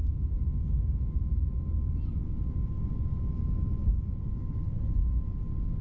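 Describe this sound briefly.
Cabin noise of a Boeing 737 MAX 8 on its takeoff roll, heard from inside the cabin: a loud, steady low rumble from the engines at takeoff thrust and the wheels on the runway.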